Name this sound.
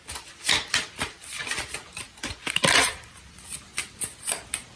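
playing cards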